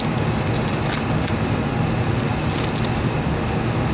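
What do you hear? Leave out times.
Fingertips brushing and rubbing over the petals of a cut-flower bouquet of roses and carnations.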